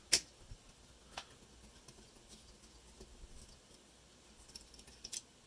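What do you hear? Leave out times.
Sharp little metal clicks and taps as nuts and small parts are worked off the rear end of a car alternator with pliers and fingers.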